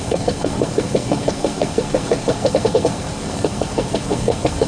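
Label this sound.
clicking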